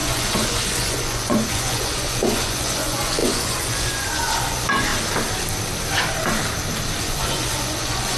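A wooden spatula stirs chopped onions through a thick olive and hog-plum pickle paste frying in mustard oil in a nonstick pan, with a low, steady sizzle. The spatula knocks against the pan a few times, loudest about five seconds in.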